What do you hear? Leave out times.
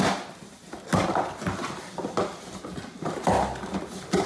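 A package being opened by hand: irregular bursts of tearing, crinkling and rustling packaging.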